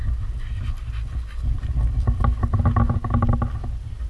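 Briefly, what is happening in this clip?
Pembroke Welsh corgis panting as they pass close by, over a steady low rumble of wind on the microphone.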